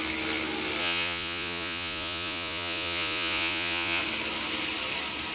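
JR Forza 450 electric RC helicopter hovering and climbing, a steady high-pitched motor whine over the hum of its rotors.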